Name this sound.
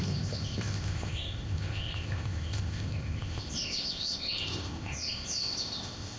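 bird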